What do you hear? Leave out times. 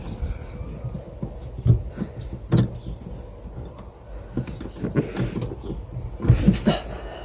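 Scattered light clicks, taps and rustles of hands working behind a car's pedals, starting a nut onto the pedal box's bottom stud by hand.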